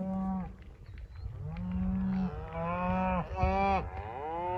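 Herd of black cattle mooing: about five long moos one after another, partly overlapping, with pitch that slides.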